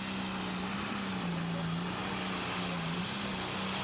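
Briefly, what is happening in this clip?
Light limited super stock pulling tractor's turbocharged diesel running flat out under full load as it drags the weight-transfer sled, its pitch wavering slightly as it pulls.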